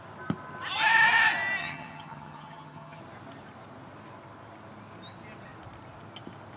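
A single sharp knock about half a second in, fitting the cricket ball meeting the bat, followed at once by a loud, high, slightly wavering call about a second long. Short rising bird chirps sound now and then.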